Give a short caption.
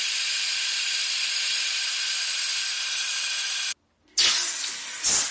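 Automatic chain-making machine running, a loud, rapid mechanical clatter that cuts abruptly between sections.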